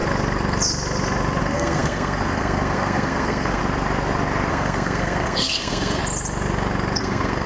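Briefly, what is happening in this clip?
Go-kart engine running continuously under throttle from on board, its pitch drifting slightly up and down through the corners, with a few brief high-pitched squeals.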